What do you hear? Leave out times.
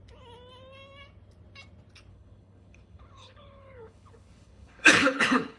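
Domestic cats chattering and chirping in short clipped "ek-ek-ek" calls, some as rising-and-falling chirps, others as a quick run of stuttering calls.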